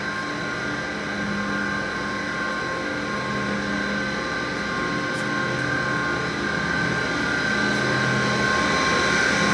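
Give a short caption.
Steady drone of running plastic-pipe factory machinery.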